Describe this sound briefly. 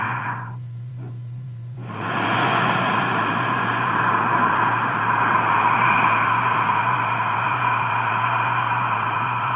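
Long, breathy sustained sounds over a steady low hum.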